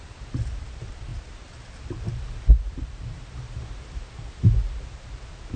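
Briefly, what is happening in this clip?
Small waves knocking against a kayak's hull.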